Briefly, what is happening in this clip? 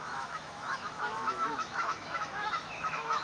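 Swans calling.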